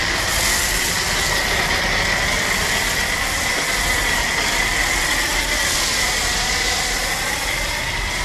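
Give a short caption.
Shop vacuum running steadily with a high motor whine, sucking up loose powdered foam insulation in a boat's engine compartment.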